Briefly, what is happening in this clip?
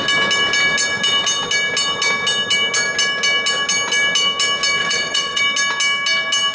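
Henschel steam tank locomotive's whistle: one short toot.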